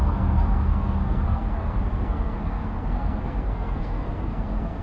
Quiet Sunday around noon at the town hall square with 2 PM chimes of the town hall clock. A few people around talking, a little traffic in a distance some gulls. Sony PCM-A10 recorder with Soundman OKM II Klassik microphone and furry windjammer.
Schleswig-Holstein, Deutschland, 30 May 2021